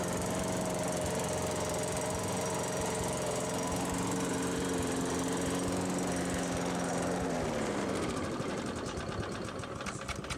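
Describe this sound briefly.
Toro walk-behind lawn mower engine running at a steady speed.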